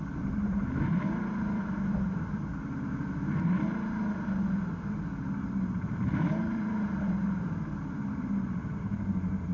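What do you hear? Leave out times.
2015 Chevrolet Camaro RS engine and exhaust, heard from behind the tailpipes.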